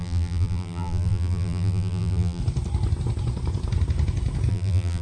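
JCB 3DX backhoe loader's diesel engine running steadily nearby, a low even rumble.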